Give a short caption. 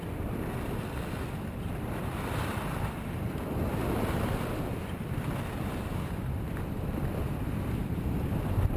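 Wind rushing over the microphone while skiing downhill, with the scraping hiss of skis carving turns on firm groomed snow.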